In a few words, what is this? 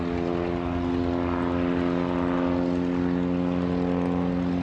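propeller airplane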